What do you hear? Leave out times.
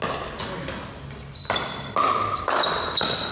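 Pickleball rally: sharp pocks of solid paddles striking the hollow plastic ball and the ball bouncing on the concrete floor, each echoing in the big room.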